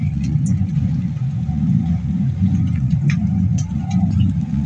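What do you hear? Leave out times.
Potato snacks frying in a pan of hot oil: a faint sizzle with scattered pops and crackles, over a steady low rumble.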